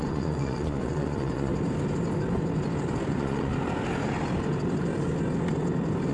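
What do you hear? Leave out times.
Steady road and engine noise of a car on the move: a continuous low drone with a faint steady hum.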